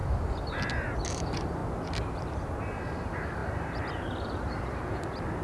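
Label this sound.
red deer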